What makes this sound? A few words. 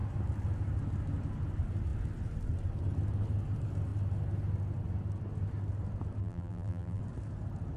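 city ambience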